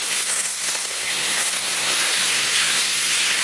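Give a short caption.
Garden hose spray nozzle running, a steady hiss of spray with water splashing into a puddle in freshly dug soil, as a newly planted spruce's hole is soaked until the water stands.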